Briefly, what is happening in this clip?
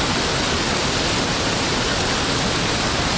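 Churning white water of a spillway outflow, a loud, steady rush.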